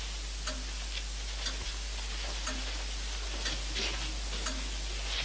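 Pendulum clock ticking evenly, about once a second, over a steady low hum, with a few extra light clicks around four to five seconds in.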